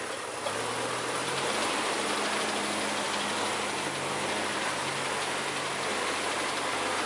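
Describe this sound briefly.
Off-road 4x4 vehicle's engine running while driving, its pitch stepping up and down with the throttle, over a steady haze of tyre and rattle noise.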